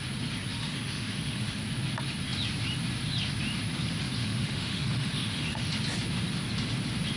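Low, steady rumble of an approaching WDM-3A diesel locomotive and its train, slowly growing louder, with birds chirping over it in short calls.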